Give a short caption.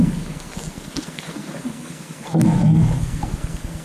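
Canoe being paddled across a lake.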